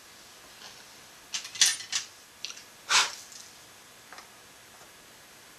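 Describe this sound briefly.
A few light clicks and knocks from hands working the metal tool head of a small bench-top hand shaper.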